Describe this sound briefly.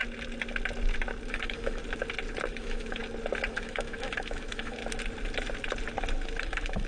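Underwater sound on a rocky seabed: a constant irregular crackle of sharp clicks, typical of snapping shrimp, over a steady low hum from a distant motor.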